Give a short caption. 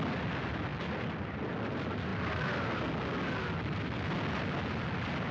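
Massed British artillery barrage: many guns firing and shells bursting in a dense, unbroken din, with a few falling whistles heard in it.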